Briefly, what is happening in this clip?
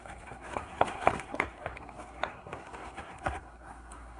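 A hand kneading and squishing homemade slime, just activated with laundry detergent, in a plastic tub.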